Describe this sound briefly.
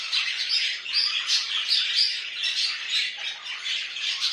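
A flock of budgerigars chattering without pause, many short overlapping warbling calls at once.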